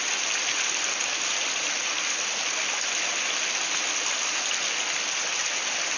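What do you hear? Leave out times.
Small waterfall spilling off a rock face and splashing onto rocks and shallow water below, a steady, even hiss of falling water.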